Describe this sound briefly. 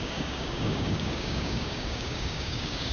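Steady rain falling.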